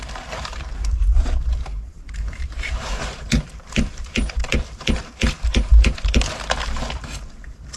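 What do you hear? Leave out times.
Hand hammer striking a steel chisel against the rock of a vanadinite crystal pocket.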